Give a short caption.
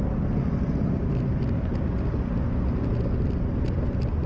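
Wind rumbling over a bicycle-mounted action camera's microphone as it rides, mixed with passing road traffic.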